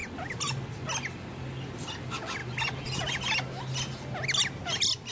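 Lorikeets feeding at a hand-held nectar cup, giving a string of short, shrill squeaks and chatters at irregular intervals.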